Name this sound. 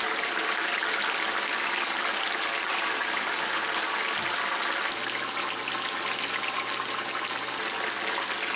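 simmering curry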